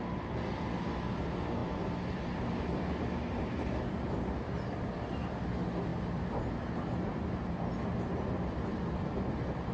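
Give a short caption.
Running noise inside a JR Kyushu 811 series electric motor car (MoHa 811) travelling at speed between stations: a steady hum from the motors and running gear, mixed with rail noise.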